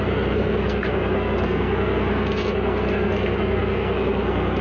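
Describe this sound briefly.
Fishing cutter's trawl winch and engine running steadily as the trawl rope winds onto the winch drum.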